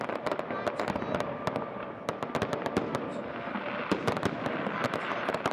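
Aerial fireworks display: a dense, irregular run of sharp bangs and pops from bursting shells, with no pause.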